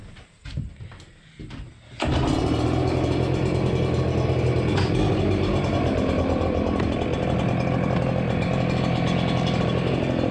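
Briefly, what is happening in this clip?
Clatter of equipment being handled on a trailer rack.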